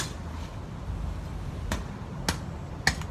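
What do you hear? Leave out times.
Hand pruning shears snipping through plant stems: nine sharp clicks, the first alone.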